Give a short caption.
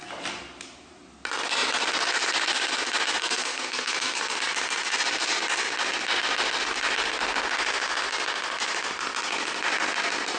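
Dense, rapid crackling, a stream of tiny clicks across a wide range.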